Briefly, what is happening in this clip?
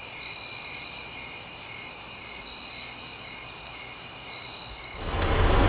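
Crickets chirring steadily in a high, unbroken trill.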